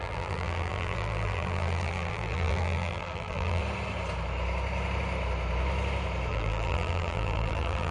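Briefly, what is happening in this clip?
Diesel engine of a REO M-series 2½-ton 6x6 military cargo truck running steadily as the truck drives slowly over rough ground.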